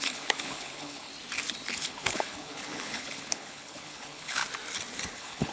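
Small scraping and crackling as a thin metal pick and fingers pry apart rotted, soil-caked wool greatcoat cloth, with scattered light clicks.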